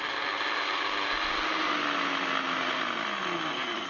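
Electric countertop blender grinding whole allspice berries dry into a coarse powder, a loud steady grinding whir. The motor's pitch sinks over the last couple of seconds and the sound stops just before the end.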